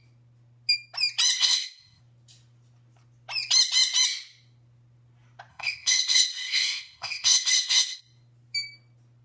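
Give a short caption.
A parrot squawking in bouts of rapid, harsh, repeated calls, five bouts in quick succession, with one short call after them.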